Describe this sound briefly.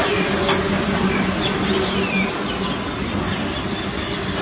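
Outdoor background of birds chirping: many short, high chirps falling in pitch, scattered throughout, over a steady low hum.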